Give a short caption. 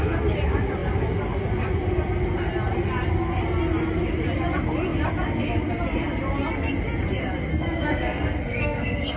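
Tuen Ma line electric train, a Kinki Sharyo–Kawasaki-built multiple unit, running with steady rumble heard from inside the car.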